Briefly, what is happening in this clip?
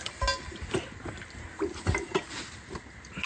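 Light splashing and trickling of water with scattered small knocks and clinks.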